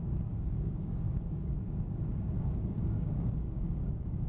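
Boeing 777-300 cabin noise on approach: a steady low rumble of the engines and the airflow, heard from inside the cabin.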